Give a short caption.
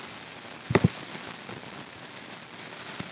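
Computer mouse clicking.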